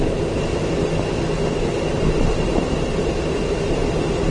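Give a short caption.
Steady road noise of a car driving on an expressway: continuous tyre and engine rumble with a faint steady high tone.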